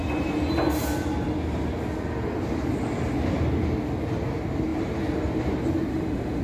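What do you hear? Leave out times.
A New York City Subway 3 train of R62 cars pulling out of the station and running off into the tunnel, with a steady rumble of wheels on rail.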